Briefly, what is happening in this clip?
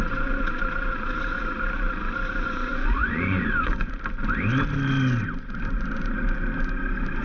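A motorcycle engine running steadily as the bike rides slowly along a street, heard from a camera mounted on the bike.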